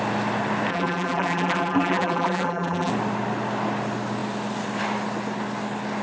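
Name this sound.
fire engine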